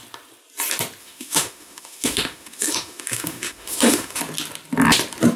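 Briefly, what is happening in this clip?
Short strips of black tape torn and pressed down around a magnifying glass onto cardboard: a run of irregular short ripping and crackling sounds.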